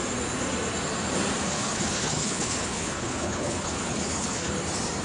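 Steady rumble and hum of a railway station platform beside a standing passenger train, with no distinct events.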